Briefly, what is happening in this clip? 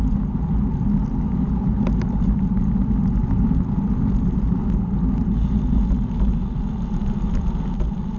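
Wind buffeting the microphone of a bicycle-mounted camera while riding, a steady low rumble with faint scattered clicks from the ride.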